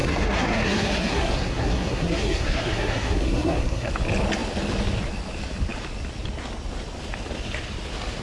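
Mountain bike rolling fast along a dirt singletrack, with wind buffeting the microphone over the steady rumble of tyres on the trail. A few sharp clicks and rattles from the bike come near the middle and again near the end.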